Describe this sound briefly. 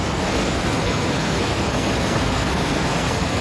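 Waterfall, white water pouring and crashing over rocks in a steady rush of noise.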